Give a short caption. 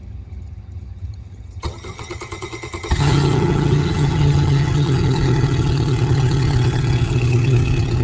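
An engine being started.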